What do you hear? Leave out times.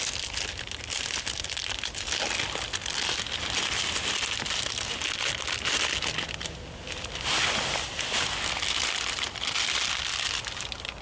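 Dry grass tinder being torn and crumpled by hand to make a tinder nest.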